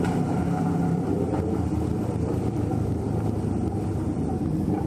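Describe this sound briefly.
Yamaha XJ6 motorcycle's inline-four engine riding through town.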